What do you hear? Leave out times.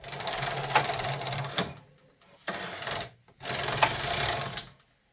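Carriage of a Brother KH-230 knitting machine pushed back and forth across the needle bed, knitting row after row.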